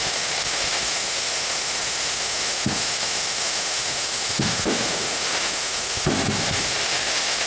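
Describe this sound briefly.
Fireworks going off close by.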